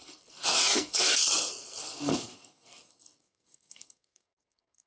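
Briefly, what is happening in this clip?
Cardboard box packaging and plastic wrap handled by hand.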